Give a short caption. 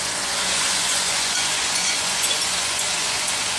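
Noodles stir-frying in a wok: a steady sizzling hiss, with the level jumping abruptly a few times.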